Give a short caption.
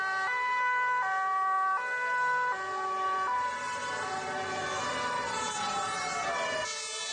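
Several emergency-vehicle sirens sounding together as a convoy passes: German two-tone Martinshorns stepping between two pitches, overlapped by wailing sirens that sweep up and down.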